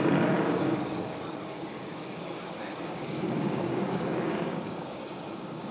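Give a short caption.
Jet noise from a Sukhoi Su-30MKM's twin AL-31FP afterburning turbofans as the fighter manoeuvres.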